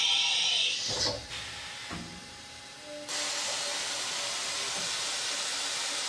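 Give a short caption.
CNC mill changing tools.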